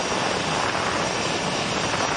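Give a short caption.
Steady jet aircraft engine noise.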